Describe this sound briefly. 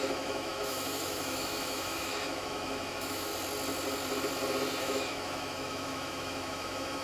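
Wood lathe running with a steady motor hum while a spindle gouge cuts a bead in the spinning wood blank.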